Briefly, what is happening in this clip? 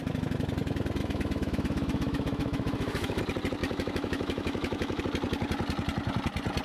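A 12 hp Briggs & Stratton single-cylinder engine on a Craftsman riding tractor, running with an open exhaust manifold and no muffler.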